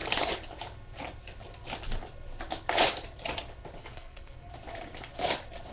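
Paper rustling and crinkling in irregular crackles as a letter and its envelope are handled, with a louder crinkle about two and a half seconds in and another near the end.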